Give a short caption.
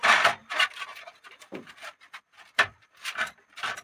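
Hands kneading flour dough in a bowl.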